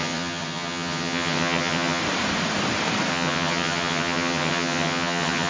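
Steady, even rushing hiss of outdoor background noise with no distinct events. It dips slightly about half a second in.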